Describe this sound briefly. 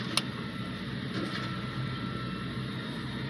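Railroad work-train machinery unloading used ties: an engine running steadily.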